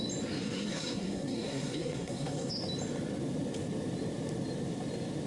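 Short, high, downward-sliding bird chirps, three in all a few seconds apart, over a faint steady low background rumble.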